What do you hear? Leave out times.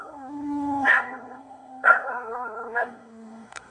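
Two Scottish terriers howling together at sirens: long, overlapping, wavering howls that break off and start again, with short yips between them. Under them runs a long, steady, slowly falling lower tone.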